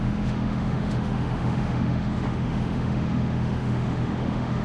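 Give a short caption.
Steady machine hum in the shop, with a few faint light clicks early on as a T-handle hex key starts the screws of the air filter housing on the blower's carburetor.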